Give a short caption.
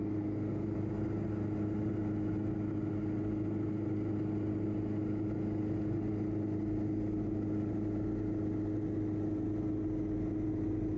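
Corn mill running steadily with a constant hum while it cracks dried corn kernels for chicken feed.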